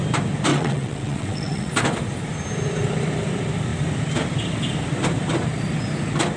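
Street traffic, with a motor vehicle's engine rumbling steadily nearby. Several short sharp clicks come through it.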